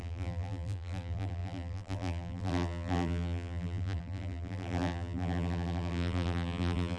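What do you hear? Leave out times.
Harley-Davidson Sportster's air-cooled V-twin engine running, starting loud and uneven as the bike sets off.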